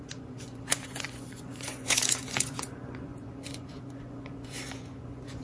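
Foil wrapper of a Pokémon card booster pack crinkling and tearing in the hands. It goes in a few short crackles, with the loudest rustle lasting about half a second near the middle. A faint steady low hum runs underneath.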